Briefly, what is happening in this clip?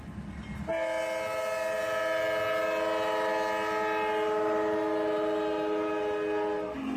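Norfolk & Western 611's chime steam whistle blowing a short blast.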